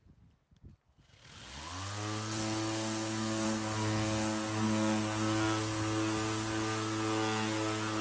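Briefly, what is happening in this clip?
A few sharp clicks.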